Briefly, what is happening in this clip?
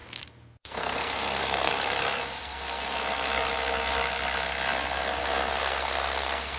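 Angle grinder cutting into a metal aircraft fuselage frame.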